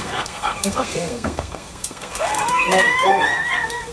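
Dog whining in high, wavering tones through the second half, after a couple of seconds of scattered soft knocks and rustles.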